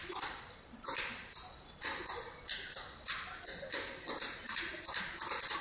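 Computer mouse clicking: about twenty short, sharp clicks at an irregular pace of roughly three a second, some in close pairs.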